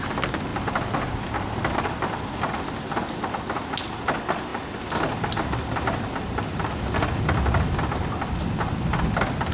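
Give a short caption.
Heavy rain falling steadily.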